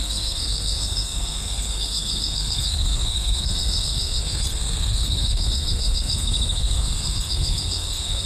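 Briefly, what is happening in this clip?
Night insects chirping.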